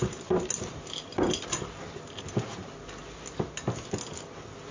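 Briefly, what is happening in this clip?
A glass mixing bowl knocking and clinking irregularly as cookie dough with chocolate chips is kneaded by hand in it.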